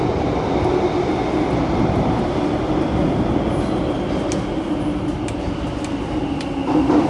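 Inside a Kawasaki–CRRC Qingdao Sifang T251 metro train running into a station: a steady rumble of wheels and running gear with a low hum.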